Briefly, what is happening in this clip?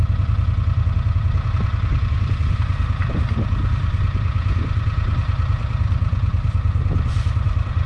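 A small vehicle's engine running steadily under way on a rough trail.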